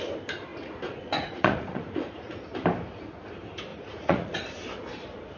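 Eating at a table: a metal spoon clinking against a small glass bowl, and dishes knocking on the tabletop, several separate sharp clicks and knocks over a few seconds.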